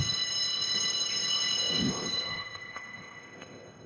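A steady, high buzzer-like tone with overtones sounds for about two and a half seconds, then fades out, as the session is closed. A thump comes just after it starts.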